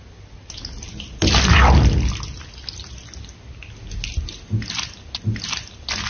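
Farfalle with melting mozzarella being stirred in a frying pan: faint soft stirring noises, the longest about one and a half seconds in, then several short strokes near the end.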